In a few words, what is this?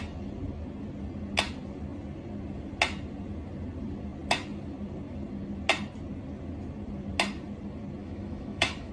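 metronome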